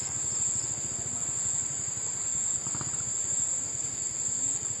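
Steady high-pitched chorus of insects, a cricket-like trill, with a low rumble underneath.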